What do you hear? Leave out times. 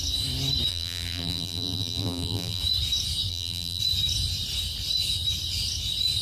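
Crickets chirping in a steady high trill with a regular pulse.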